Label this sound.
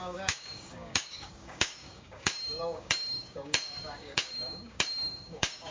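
forging hammer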